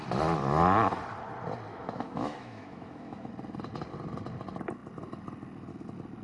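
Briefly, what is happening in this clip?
1988 Kawasaki KX500's 500 cc two-stroke single engine, fitted with an FMF Fatty expansion chamber and DEP silencer, revving hard as the bike is ridden, its pitch rising and falling with the throttle and gear changes.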